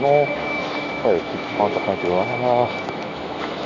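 A man's voice making a few short, unclear utterances over steady background noise of a station concourse, with a faint steady high tone that stops about three seconds in.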